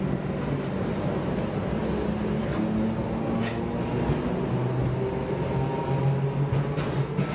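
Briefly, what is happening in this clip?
Electric replica Birney streetcar running along its line, heard from inside the car: a steady rumble of wheels on rail under a motor hum that shifts up and down in pitch as the car changes speed.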